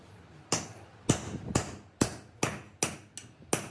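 Hammer blows on a steel driver, tapping valve seat inserts into a tractor's cast-iron cylinder head. There are about eight sharp metallic strikes, roughly two a second, each ringing briefly.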